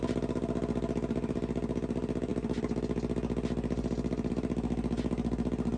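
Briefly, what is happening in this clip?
Kawasaki Ninja 400 parallel-twin with a new aftermarket slip-on exhaust, louder than stock, firing up and idling steadily.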